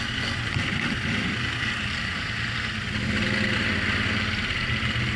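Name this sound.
ATV engine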